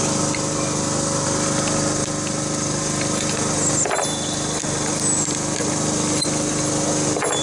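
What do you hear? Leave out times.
Blower motor salvaged from a washer-dryer running steadily, a constant electric hum and whir feeding air to a homemade furnace.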